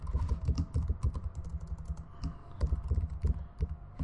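Typing on a computer keyboard: a quick, uneven run of key clicks spelling out a short phrase, over a low steady hum.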